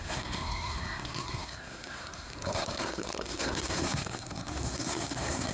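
Leaves and dry grass rustling and crackling close up as they are pushed aside, in irregular crackles that start about halfway through.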